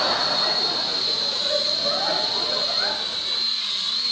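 Small quadcopter drone's motors and propellers spinning fast while it is held in the hand: a steady high whine over a rush of air, the lower rush easing a little near the end.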